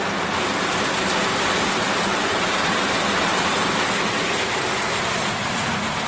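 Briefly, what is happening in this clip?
Heavy rain pouring down in a steady hiss.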